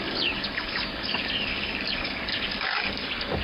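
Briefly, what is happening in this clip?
Birds chirping and trilling in the background.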